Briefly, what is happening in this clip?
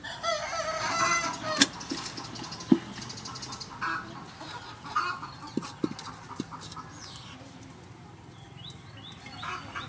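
Chickens clucking.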